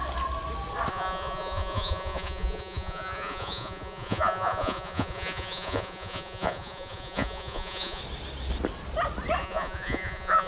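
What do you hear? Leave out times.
Birds chirping and calling, with many short high chirps throughout. Scattered sharp clicks and knocks.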